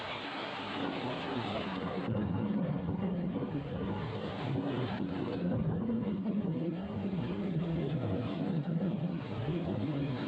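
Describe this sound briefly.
Steady rain falling on a garden and wet paving, a dense even hiss.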